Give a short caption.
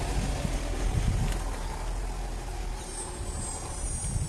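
Outdoor ambience.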